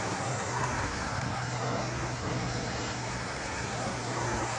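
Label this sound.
jet airliner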